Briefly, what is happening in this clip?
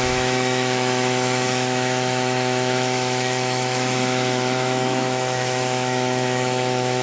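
Tractor diesel engine running at a steady speed, driving a New Holland BC5070 square baler through its PTO shaft, with the baler's chain drive running.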